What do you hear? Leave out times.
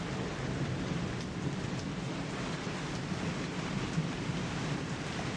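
Steady rain falling: a dense, even hiss with scattered sharp ticks of individual drops.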